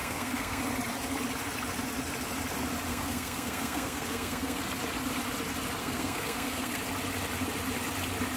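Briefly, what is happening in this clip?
Water running steadily along a narrow concrete drainage channel.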